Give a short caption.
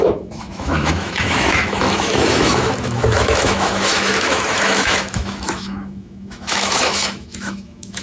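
A cardboard shipping box being opened: packing tape slit and torn with a box cutter, cardboard flaps pulled back, and tissue paper and a paper insert rustling.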